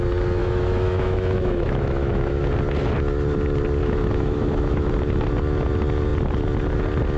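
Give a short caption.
Yamaha R15M's single-cylinder 155 cc engine running under way at road speed, with wind rushing over the microphone.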